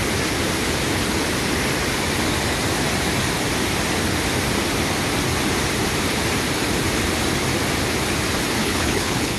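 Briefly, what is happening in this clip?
Steady rush of a rocky mountain stream, whitewater cascading over boulders.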